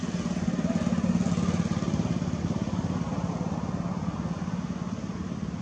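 A small engine running steadily, swelling a little about a second in, then cutting off suddenly.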